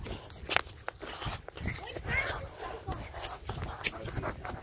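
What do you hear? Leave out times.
Handling noise from a phone being carried and moved against clothing: scattered clicks, knocks and rubbing, with faint voices in the background.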